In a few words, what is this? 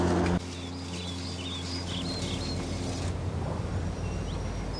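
lawn mower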